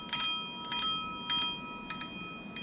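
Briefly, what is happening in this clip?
Stainless steel bells of a BluesBirdToys 'Sweet Sounds' parrot toy shaken by hand, jingling in quick runs of strikes that leave a clear ringing tone. There are about five bursts with pauses between them.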